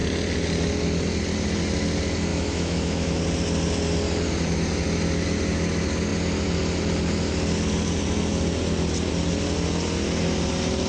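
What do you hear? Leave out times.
An engine running steadily at a constant speed, an even drone with no breaks and no change in level.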